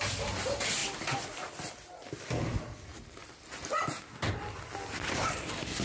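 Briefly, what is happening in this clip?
A dog barking on and off, mixed with a man's voice, with irregular sharp sounds throughout.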